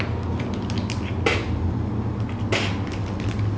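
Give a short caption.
Plastic candy packet crinkling as it is handled: a scattering of sharp crackles.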